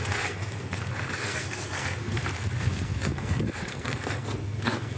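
Gift wrapping paper and tissue paper rustling in short repeated bursts as a present is unwrapped and its box opened, over a steady low hum.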